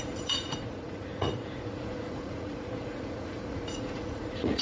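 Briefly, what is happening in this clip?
Metal parts clinking and knocking as a flat metal plate and a drill chuck are handled and set down on the workbench.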